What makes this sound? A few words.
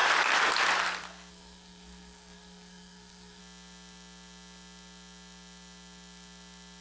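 applause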